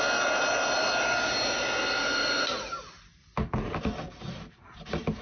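Embossing heat gun running with a steady whir and whine, switched off with a click a little under two and a half seconds in and spinning down. A few light knocks and taps of handling follow.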